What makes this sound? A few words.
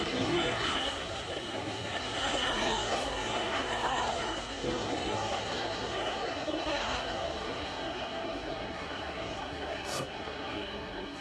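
jet airliner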